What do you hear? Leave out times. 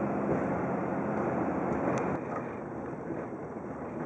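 Dodge Ram 3500 pickup truck driving, heard from inside the cab: a steady mix of engine and tyre road noise.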